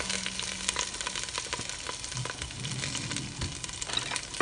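String beans sizzling in a little oil in a stainless steel pan as they are stirred: a steady crackle with scattered small pops.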